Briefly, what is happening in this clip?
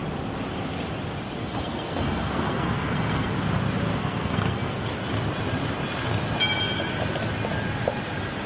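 A2-class Melbourne tram rolling slowly along street track amid passing car traffic, with wind buffeting the microphone.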